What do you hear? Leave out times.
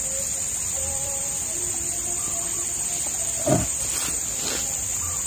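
Steady, high-pitched insect chorus shrilling without a break.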